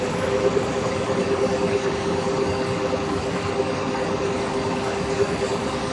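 Steady running noise of a copper rod continuous casting and rolling line at work: a constant two-tone machine hum over a broad even rush.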